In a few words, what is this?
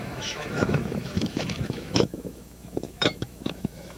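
table knocks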